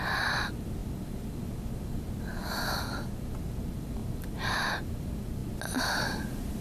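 A woman's soft, troubled breathing: four quiet sighing breaths a couple of seconds apart, with a small click just before the last one.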